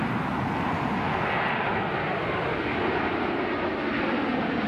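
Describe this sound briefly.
Airbus A330-343's Rolls-Royce Trent 700 turbofans at takeoff thrust: loud, steady jet engine noise as the airliner rolls, lifts off and climbs.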